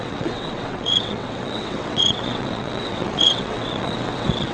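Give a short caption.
Crickets chirping.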